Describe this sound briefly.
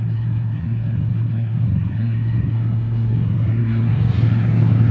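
A motor vehicle's engine humming steadily.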